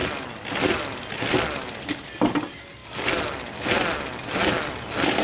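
The plastic rotor of a K'nex model air raid siren, fitted with fan blades, being spun by hand, whirring in surges about every three quarters of a second as it is pushed round, with one sharp click a little before two and a half seconds in.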